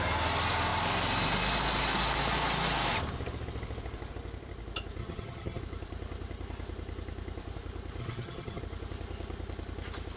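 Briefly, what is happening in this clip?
Can-Am Defender HD10 UTV's V-twin engine running as the machine crawls along a muddy trail.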